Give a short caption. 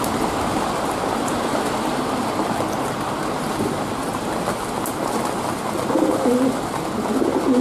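Steady hiss of rain.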